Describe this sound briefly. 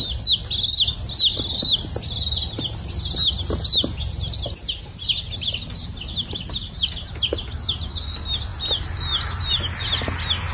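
A batch of baby chicks peeping steadily: many short, high chirps, each falling in pitch, coming thick and fast.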